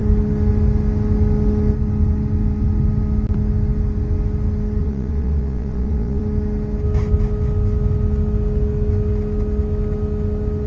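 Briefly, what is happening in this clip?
Ferry machinery humming steadily.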